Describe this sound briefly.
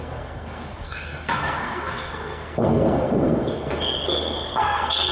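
A real tennis rally: the hard ball is struck by rackets and knocks off the court's walls and floor in a string of separate hits.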